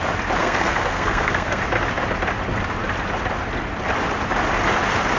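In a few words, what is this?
rain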